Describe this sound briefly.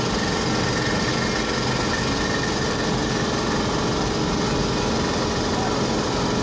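Dental equipment running with a steady, even motor noise, switched on just before.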